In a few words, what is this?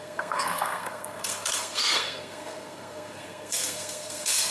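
handling noise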